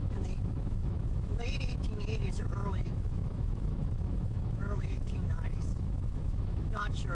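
Steady low road and engine rumble of a car driving along a paved highway, heard from inside the cabin.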